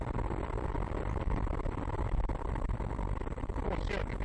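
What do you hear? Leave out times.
A car's engine and road noise from a dashcam inside the moving car: a loud, steady rumble.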